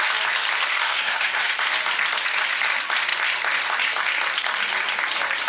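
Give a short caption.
Audience applauding: dense, steady hand-clapping from a crowd in a hall.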